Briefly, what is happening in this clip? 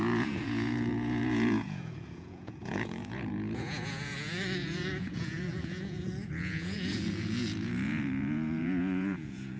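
Honda CRF150R dirt bike's four-stroke single-cylinder engine being ridden hard around a track: the pitch climbs and drops again and again as it revs through the gears and backs off, and it grows fainter at times as the bike moves away.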